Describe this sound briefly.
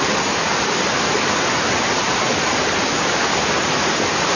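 Mountain stream swollen by heavy rain and running fast, a steady rushing roar of water.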